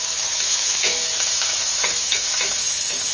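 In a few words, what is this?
frying garlic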